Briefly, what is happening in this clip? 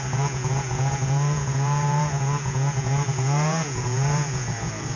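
Polaris snowmobile engine running under the rider.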